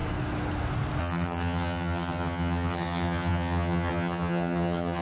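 Steady low outdoor rumble with a faint steady hum running under it.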